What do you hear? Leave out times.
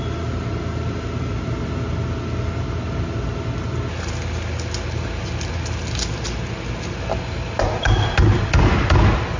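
Kitchen knife chopping garlic and shallot on a plastic cutting board.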